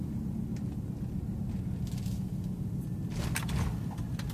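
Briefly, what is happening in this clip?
Truck engine and exhaust droning steadily at cruising speed, heard from inside the cab, with scattered light clicks and rattles.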